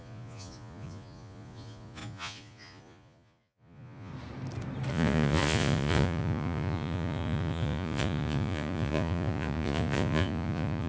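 A few faint spoon clicks against a bowl, then a drinks vending machine in use: a cluster of loud clicks and clatter about halfway in as a drink is chosen and dispensed, over a steady low hum. Near the end comes a sharp click as the plastic flap of the delivery tray is pushed in to take out a bottle.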